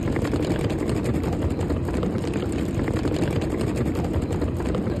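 Steady low rumble of a running vehicle engine, with a fast, rattly texture.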